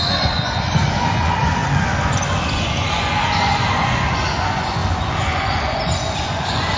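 Indoor basketball gym: a basketball bouncing on the hardwood court amid players' footsteps and voices, all echoing steadily around the large hall.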